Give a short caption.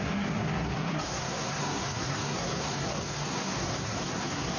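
Engine drone and a grain auger running while loading peas into a B-train grain trailer.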